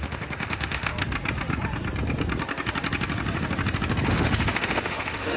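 John Deere pulling tractor's engine running loud at high revs, hitched to a pulling sled, with a rapid, even firing rhythm and a surge in loudness a little past the middle.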